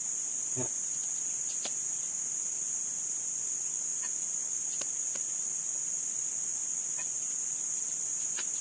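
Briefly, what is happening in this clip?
Steady, high-pitched chorus of insects, faint, with a few short faint voices and light clicks scattered through it.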